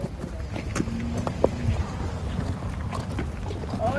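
Rumbling handling noise of a phone microphone rubbing against clothing and a bag strap while carried on a walk, with light wind on the microphone and scattered small clicks.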